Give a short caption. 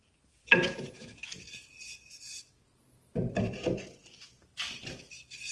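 Wooden dowel rungs being pushed and twisted into drilled holes in a wooden ladder rail.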